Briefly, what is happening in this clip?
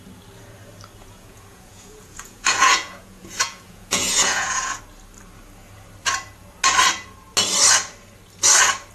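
A spoon scraping sticky tomato chutney out of a metal pan into a glass bowl, clinking against the pan.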